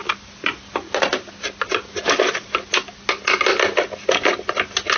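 Small screwdriver turning screws out of a hoverboard's plastic shell: a run of irregular sharp clicks and light scrapes of the metal tip in the screw heads.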